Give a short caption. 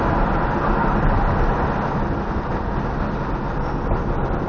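Steady engine drone and road noise heard from inside a moving car.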